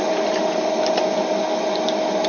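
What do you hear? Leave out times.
A metal spatula scraping and knocking in a clay pot as fried rice is stirred, with scattered clicks and a few sharper knocks, over a steady hum.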